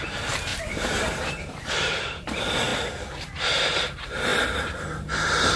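A person breathing heavily close to the microphone, a steady run of audible breaths about one a second.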